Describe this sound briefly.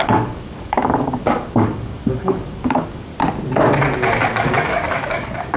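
Backgammon play.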